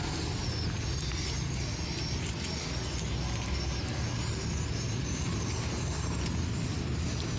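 Steady low outdoor rumble, with a few faint clicks and leaf rustles as ground-cherry fruits are picked by hand from the plants.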